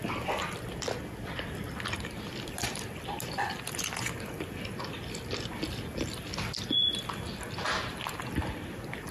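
Metal spoon stirring shredded cheddar into cooked elbow macaroni in a disposable aluminium foil pan: faint scattered scrapes and soft squishy clicks, with one sharper click about two and a half seconds in.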